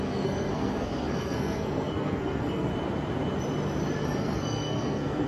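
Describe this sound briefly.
E5 series Shinkansen train rolling slowly along the platform as it brakes to a stop.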